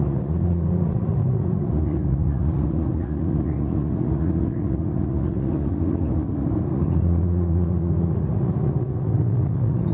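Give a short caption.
Cummins ISL9 diesel and Allison B400R automatic transmission of a Nova LFS city bus, heard from inside the cabin: running at low revs.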